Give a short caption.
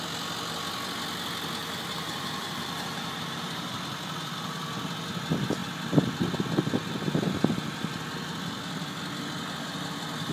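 The 7.3L Power Stroke V8 turbo diesel of a 2002 Ford Excursion idling steadily.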